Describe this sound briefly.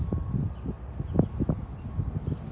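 Wind buffeting an outdoor phone microphone.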